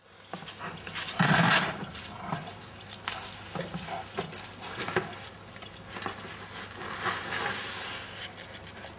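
A Landseer puppy carrying and knocking about a black plastic bucket on dirt and stones: a loud clatter about a second in, then scattered knocks and scrapes of the bucket.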